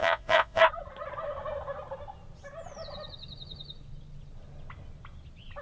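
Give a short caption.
Gould's wild turkey toms gobbling.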